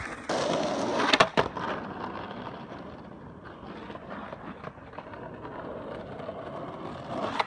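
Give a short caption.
Skateboard wheels rolling on pavement, the rumble rising and fading as the board passes, with several sharp clacks of the board's deck and tail hitting the ground.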